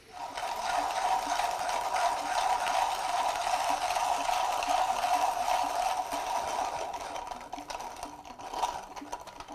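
Comandante C40 MK4 hand grinder's conical burrs crushing espresso beans as the handle is cranked: a steady gritty crackle, getting lighter over the last few seconds.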